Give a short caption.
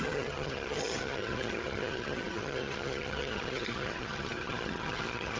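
Electric mountain bike's motor whining, its pitch wavering up and down with pedalling effort, over tyre rumble and wind on a dirt trail.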